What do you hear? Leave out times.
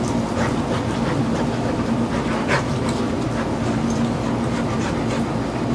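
Two dogs, an Old English Sheepdog and a chocolate Labrador Retriever, play-wrestling: panting and scuffling.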